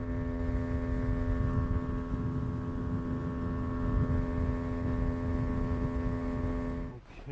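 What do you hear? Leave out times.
90 hp Evinrude E-TEC two-stroke outboard pushing an aluminium fishing boat.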